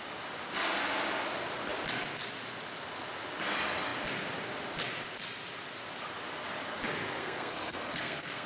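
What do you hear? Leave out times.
Basketball bouncing on a hardwood gym floor during a dribbling and pull-up jump-shot drill, each bounce echoing around the large gym.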